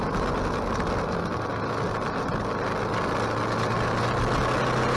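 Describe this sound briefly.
KTM 1050 V-twin motorcycle engine running while riding, its note rising and falling with the throttle.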